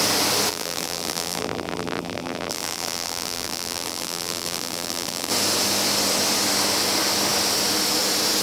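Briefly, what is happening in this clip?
Gravity-feed compressed-air spray gun hissing as it lays etching primer onto bare sandblasted steel in long passes.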